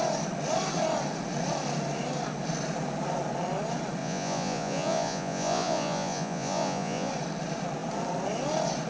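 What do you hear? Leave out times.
Hand-crank generator charger being cranked steadily by hand, its gears and dynamo whining in a pitch that wavers up and down with each turn of the handle.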